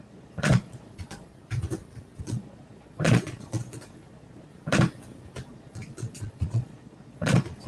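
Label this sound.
computer keyboard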